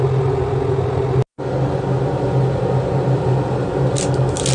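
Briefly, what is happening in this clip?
Steady low mechanical hum with a few faint clicks, broken by three brief dropouts to silence where the recording cuts.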